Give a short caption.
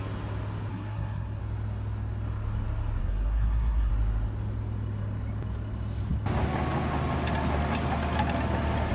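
Diesel engines of heavy construction machinery running steadily.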